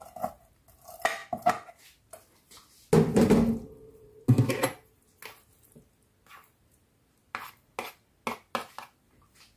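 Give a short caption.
Spoons scraping and knocking on a bowl and plate as reheated fried rice is tipped out and spread around: a run of short clinks and scrapes.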